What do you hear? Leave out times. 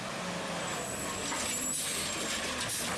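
Automated side-loader garbage truck running as it pulls up.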